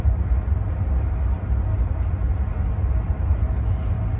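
Steady low rumble of wind buffeting the microphone on a ship's bridge, mixed with the drone of a search-and-rescue helicopter hovering ahead of the bow. A few faint clicks come in the first half.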